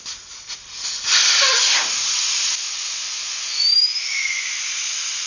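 Air hissing out through the valve stem of a 205/60 R16 car tyre as it is let down to flat, starting after a few small clicks at the valve about a second in. The hiss is loudest at first, then settles into a steady rush, with a couple of brief whistling tones near the end.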